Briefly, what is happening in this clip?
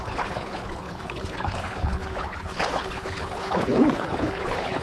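Kayak being paddled on a lake: a narrow wooden paddle dipping and splashing in the water with each stroke, water lapping along the hull, and a few louder splashes standing out.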